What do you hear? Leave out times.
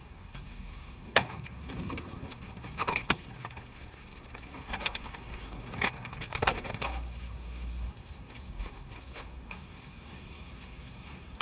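Hand cleaning of greasy aluminium jigsaw parts: a wooden stick scraping grease out of the housing, sharp clicks and knocks as the parts are handled and put in a tray.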